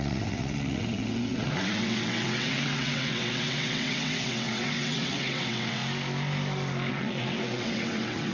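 Lifted GMC Yukon mud truck's engine at full throttle: the revs climb sharply a little under one and a half seconds in and then hold high, with a rushing hiss of spinning tires flinging mud as it runs through the bog in two-wheel drive.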